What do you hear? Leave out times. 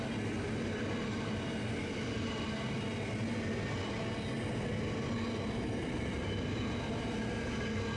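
Container wagons of a long freight train rolling past: a steady, loud noise of steel wheels running on the rails, with a few steady ringing tones over it.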